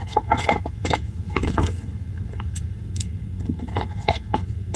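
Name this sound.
box tapping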